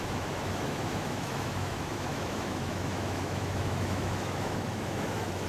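Ocean surf washing in and around beach rocks: a loud, steady rush of water with no let-up.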